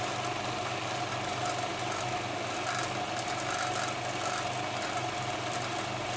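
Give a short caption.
Magimix Compact 3150 Automatic food processor running steadily, its motor and blade grinding peanuts into peanut butter paste.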